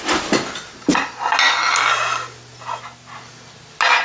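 A spatula knocking and scraping against mixing bowls: a couple of clinks about a second in, some scraping, then a louder clatter near the end.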